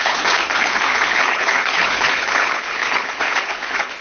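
Audience applauding, a dense patter of many hands clapping that begins to thin out and fade in the last second or two.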